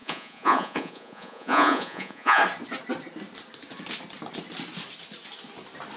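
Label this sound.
dog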